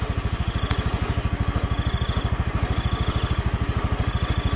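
Vehicle engine idling with a fast, even low pulse.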